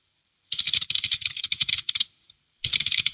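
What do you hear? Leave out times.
Typing on a computer keyboard: fast keystrokes in two runs.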